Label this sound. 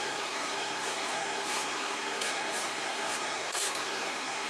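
welding arc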